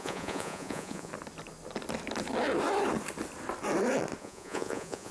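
Zipper of a DJI Mavic Air 2 Fly More shoulder bag being pulled open in several strokes, the loudest about two and a half seconds in and again about four seconds in.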